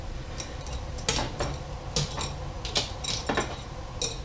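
Light clicks and knocks of small parts and tools being handled, about eight at irregular intervals.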